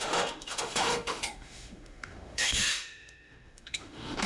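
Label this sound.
power drill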